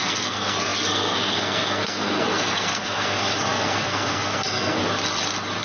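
Automatic liquid packing machines running: a steady motor hum under a hiss of machinery, with sharp mechanical clicks every couple of seconds and lighter clatter from the sealing and cutting cycle.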